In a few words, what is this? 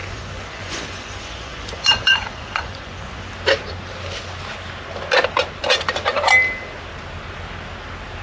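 skillet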